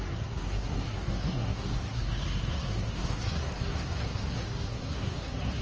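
Birds calling now and then: several short high chirps and whistles, some held level and some quickly falling, over a steady low background rumble.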